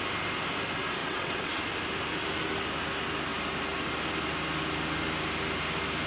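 Running PVC pipe extrusion line: a steady machine hum with several low and mid tones under a loud, even hiss.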